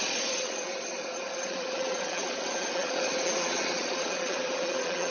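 Hoover SmartWash upright carpet cleaner switching on abruptly and running steadily, its motor giving an even, loud drone with a constant whine.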